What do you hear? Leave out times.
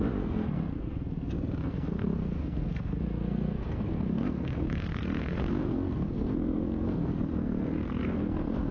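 Dirt bike engine running on a trail ride, its pitch rising and falling as the throttle opens and closes.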